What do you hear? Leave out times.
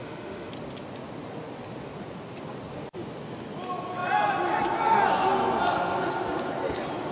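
Steady hall background noise.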